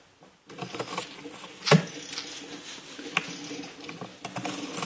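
Cat tearing at the rim of a cardboard box: irregular crackling and scratching of cardboard, with a few sharp snaps, the loudest about two seconds in.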